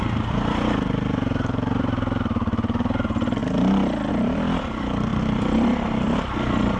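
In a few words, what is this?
dirt bike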